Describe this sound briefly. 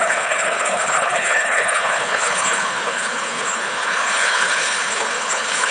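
M1A1 Abrams main battle tank on the move: a steady sound of its tracks running over gravel and its engine, with no gunfire.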